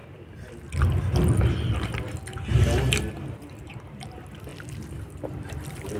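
Close, wet chewing and mouth sounds of a person eating rice and saucy meat by hand, with small clicks and squishes. There are two louder stretches, about half a second in and again around two and a half seconds in.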